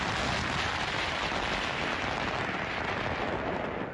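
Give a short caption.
Wind buffeting the microphone on a moving motorboat, over the rush of water.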